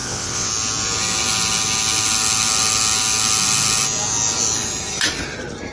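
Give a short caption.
Rotary pen tattoo machine humming steadily as its needle works ink into skin.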